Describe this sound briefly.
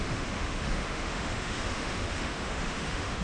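Mountain creek rushing through a narrow rock gorge: a steady, even wash of whitewater.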